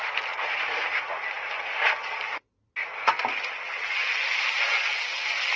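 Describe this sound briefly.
Outdoor shower running, a steady hiss of water spraying and splashing.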